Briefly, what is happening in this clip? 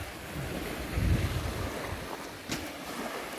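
Small waves lapping on a pebble shore, with gusts of wind rumbling on the microphone.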